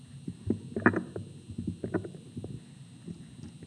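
Microphone handling noise from a hand gripping and repositioning a mic on a boom stand: irregular low thumps and rubbing bumps, the loudest about a second in and again just after two seconds.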